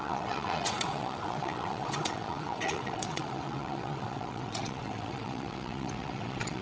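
Electric arc welding on thin stainless-steel sheet: a steady crackling hiss from the arc, broken by several sharp ticks. The welds are laid in short spots because the metal is thin.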